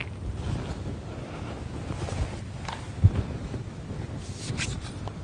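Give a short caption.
Footsteps on dry grass, with a few sharp clicks and knocks from handling and extending a trekking pole.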